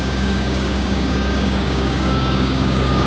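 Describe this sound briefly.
Steady rushing water from a plaza fountain over a low, even hum of city traffic.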